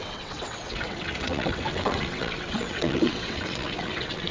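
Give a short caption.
Water lapping and trickling against a catamaran's hull, with scattered light clicks and knocks as the anchor chain and bridle hook are handled at the bow.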